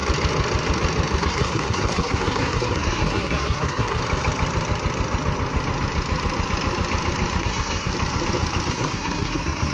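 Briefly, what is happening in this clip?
A two-wheel power tiller's single-cylinder diesel engine runs steadily with an even, rapid chugging while its rotary tines churn the soil.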